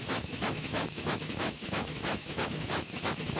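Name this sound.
drums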